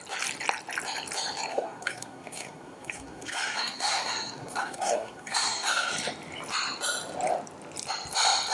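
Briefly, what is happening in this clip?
A metal spoon stirring a rice salad into mayonnaise in a glass bowl: wet, squelching mixing, with irregular clicks of the spoon against the glass.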